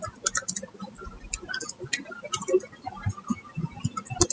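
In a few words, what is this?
computer keyboard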